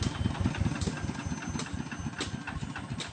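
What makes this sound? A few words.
tractor engine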